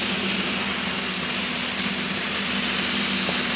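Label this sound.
compressed air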